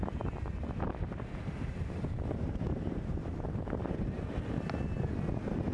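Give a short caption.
Wind buffeting a compact camera's microphone held out of a moving car's driver's window, a steady dense rumble with the car's road noise underneath.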